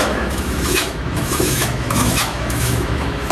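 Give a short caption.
Steel plastering trowel scraping cement mortar along the edge of a concrete beam, against an aluminium straight edge, in a series of short strokes over a low steady hum.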